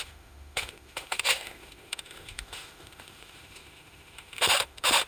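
A few light plastic clicks and clacks as an airsoft magazine is handled, then a CYMA CM.028 AK47 electric airsoft rifle (AEG) fires twice, about half a second apart, near the end.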